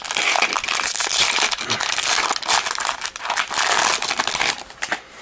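Foil wrapper of a baseball card pack crinkling and tearing as it is ripped open by hand, dying away near the end.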